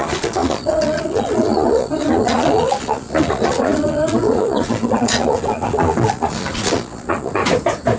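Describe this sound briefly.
Chickens clucking, with many short calls following one another and some scattered clicks.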